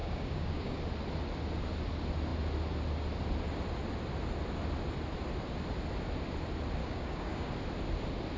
Wanli Dist. 萬里區, New Taipei City - Drainage channel
Drainage channels of the nuclear power plant, Sony PCM D50 + Soundman OKM II